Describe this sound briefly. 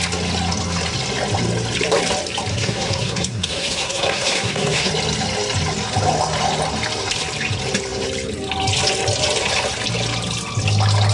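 Water runs steadily into a sink as someone rinses her mouth after brushing her teeth. Low throaty gargling comes in spells.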